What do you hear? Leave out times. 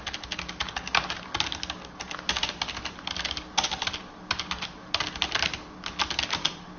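Typing on a computer keyboard.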